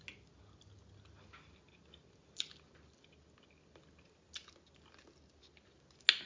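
Chewing and eating, with a few sharp snaps of snow crab shell being broken apart by hand, the loudest about six seconds in.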